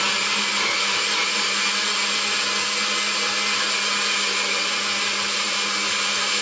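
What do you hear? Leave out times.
Single-serve blender running steadily, blending a green smoothie of leafy greens, avocado and coconut water. A few light knocks come first.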